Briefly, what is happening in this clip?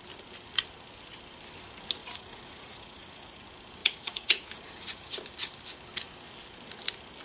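Phillips screwdriver backing out the small screws of a motorcycle's rear brake fluid reservoir cap: scattered light clicks and ticks of metal on metal and plastic.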